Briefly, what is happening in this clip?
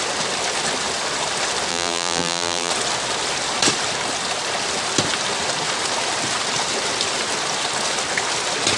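Axe splitting firewood.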